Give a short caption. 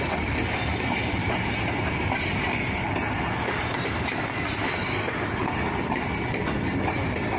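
Pakistan Railways Shalimar Express passenger coaches rolling past on the track, a steady rumble with the clickety-clack of wheels over the rails.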